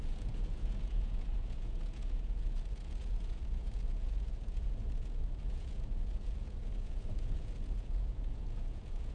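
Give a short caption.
Steady low rumble of a car cabin while driving on a wet highway: engine and tyre noise on rain-soaked pavement.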